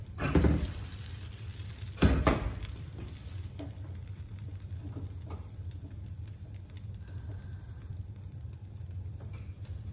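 Potato omelette sizzling in a nonstick frying pan on a gas burner. Two clunks of the pan being moved on the stove grate come about one second and two seconds in.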